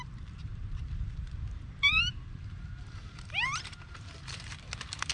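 Young macaque giving three short, high, rising squeaks, the second the loudest. Dry leaves crackle and rustle near the end.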